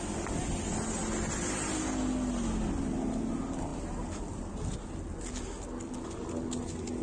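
A vehicle passing on a street, its noise swelling about one and a half seconds in and fading, over steady outdoor background noise, with a few faint clicks in the second half.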